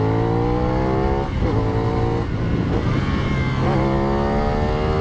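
CF Moto 450NK's 270-degree parallel-twin engine under hard acceleration, its note climbing in pitch and dropping back briefly at each upshift, with wind rush.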